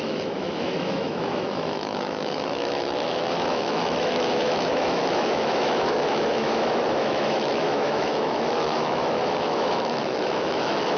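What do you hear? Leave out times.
A pack of racing quad (ATV) engines running hard together on a dirt flat track, with many engine notes rising and falling at once as the riders rev and back off.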